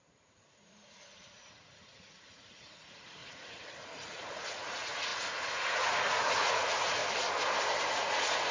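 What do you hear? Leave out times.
ATR 72-500 turboprop's twin Pratt & Whitney PW127 engines and propellers running.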